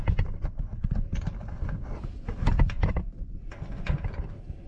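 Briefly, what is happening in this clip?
Irregular small clicks, scrapes and rubbing of hands working metal parts in a cramped engine bay: fitting the new oil filter's cover and its screws.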